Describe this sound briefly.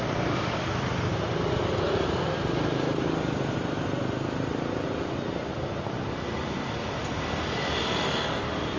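Street traffic.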